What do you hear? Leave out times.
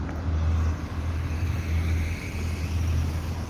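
Road traffic.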